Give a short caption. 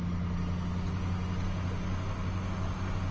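Kodiak truck's engine running steadily while driving slowly, with a constant low hum and road noise.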